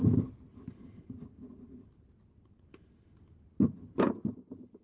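Handling noises from a shoe last and insole being worked by hand: a dull thump just after the start, light clicks and rubbing, then two sharp knocks less than half a second apart near the end.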